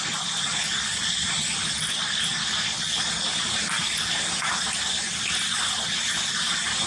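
Steady high-pitched chirring of an outdoor insect chorus, with a couple of faint clicks about three and a half and four and a half seconds in.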